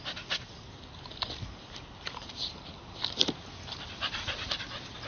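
A dog panting hard, with scattered light clicks and rustles.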